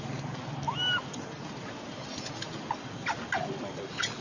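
Baby macaque giving a single short, high squeak about a second in, followed later by several sharp clicks and ticks.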